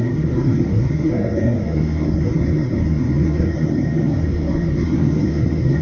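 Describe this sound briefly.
Boeing 737-800's CFM56-7B jet engines heard from inside the cabin during the climb after takeoff: a steady, loud rumble with a thin steady whine on top.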